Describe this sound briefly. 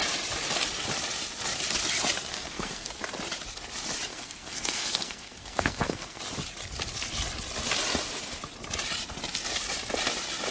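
Footsteps crunching on a trail.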